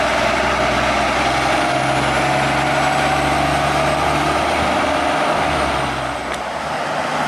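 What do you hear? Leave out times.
Orion VII city buses: first one pulls away with a steady engine hum.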